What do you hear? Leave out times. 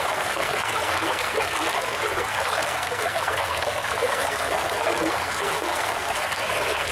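Steady trickling of running water from a small stream.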